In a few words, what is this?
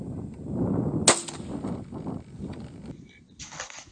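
rifle shot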